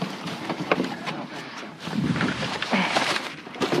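Cardboard boxes and trash being shifted about inside a dumpster: irregular rustling, scraping and knocks, heavier in the second half.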